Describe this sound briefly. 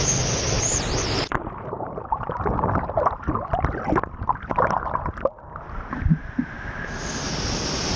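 Waterfall pouring into a turbulent canyon pool, a steady rushing of water heard close up at the water's surface.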